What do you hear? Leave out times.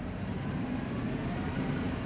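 Interior running noise of a MAN Lion's Classic CNG city bus with a ZF Ecomat automatic gearbox.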